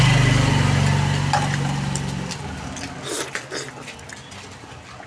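A vehicle engine's steady hum fades away over the first two or three seconds. A single sharp click comes about one and a half seconds in, followed by faint soft squishing as fingers work chicken curry in a steel bowl.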